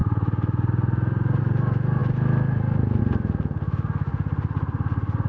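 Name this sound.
engine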